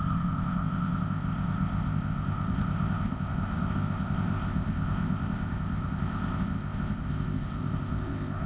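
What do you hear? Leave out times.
Honda VFR1200X Crosstourer's V4 engine running at a steady cruise, its pitch drifting gently up and down, under a heavy rush of wind on the microphone.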